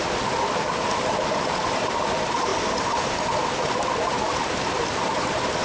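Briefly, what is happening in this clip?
Scuba diver breathing through a regulator underwater.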